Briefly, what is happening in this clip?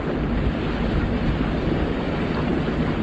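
Steady noise of a motorboat under way: the boat running, water rushing past the hull and wind buffeting the microphone, without change.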